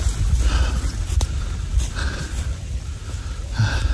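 A man breathing and sniffing close to a clip-on microphone, over an irregular low rumble of wind on the mic, with one sharp click about one and a half seconds in.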